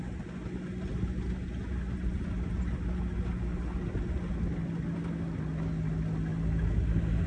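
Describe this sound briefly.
Vehicle engine drone and road rumble of a car driving on a gravel dirt road, heard from inside the vehicle.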